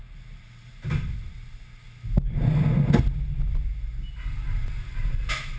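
Haas VF-3 series CNC vertical mill machining aluminum: a steady low hum of the machine, broken by bursts of rushing noise about a second in, for about a second from midway (opening with a sharp click, the loudest part), and again briefly near the end.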